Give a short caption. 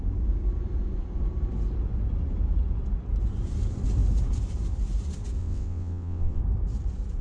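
Road noise inside a moving car's cabin: a steady low rumble of engine and tyres on the road, with a hiss that rises and falls in the upper range.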